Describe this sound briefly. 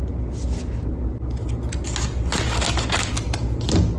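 Small handling sounds of making a candy-kit drink in a glass: scattered clicks and taps, and a plastic stick stirring in the glass.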